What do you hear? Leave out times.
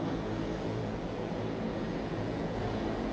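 Wengernalpbahn electric rack-railway train running past at close range, with a steady hum from its motors and gearing.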